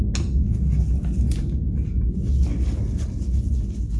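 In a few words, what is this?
distributor handling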